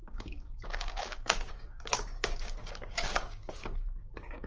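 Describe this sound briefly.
Foil trading-card pack wrappers crinkling and tearing as packs are handled and opened and the cards are slid out. Irregular rustles and sharp clicks.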